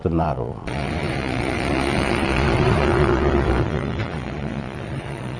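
Street traffic noise with a motor vehicle's engine passing close by, building to its loudest between about two and four seconds in, then fading to a steady street background.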